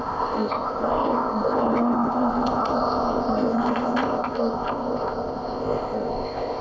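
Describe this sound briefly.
Lectric XP 2.0 e-bike being ridden.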